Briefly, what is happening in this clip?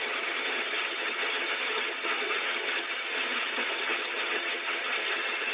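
FM radio tuned to 91.8 MHz, putting out steady loud static hiss with a weak distant station barely coming through under it: long-distance reception by sporadic-E skip.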